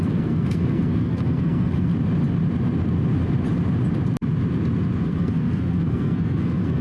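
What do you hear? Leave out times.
Cabin noise of an Airbus A350-900 at cruise altitude: a steady low rush of airflow and engine drone.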